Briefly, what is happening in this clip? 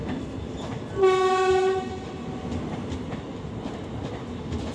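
Passenger coaches rolling into a station, their wheels clattering steadily over the rail joints. A locomotive horn sounds two short notes.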